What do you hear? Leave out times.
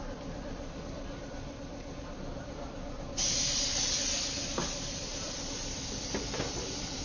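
Compressed-air gravity-feed paint spray gun hissing as it sprays paint.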